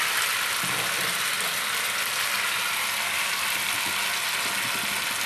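Katla fish steaks in a thick, reduced gravy sizzling steadily in a nonstick kadai on the gas, the gravy cooked down and the dish finished.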